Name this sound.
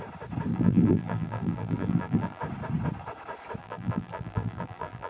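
dog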